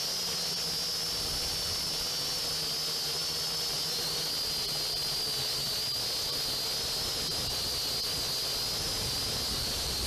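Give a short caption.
Quadcopter drone's electric motors and propellers, heard close on the drone's own camera: a loud, steady high-pitched whine whose pitch wavers slightly as it flies.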